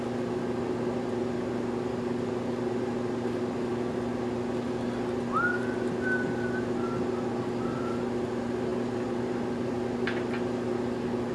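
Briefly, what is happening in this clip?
Steady low room hum.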